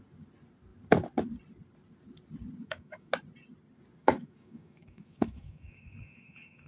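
Handling noise: a few sharp clicks and taps as a cardboard adapter box, a plastic power adapter and its cable are picked up and set down. A faint steady high-pitched whine comes in about five and a half seconds in.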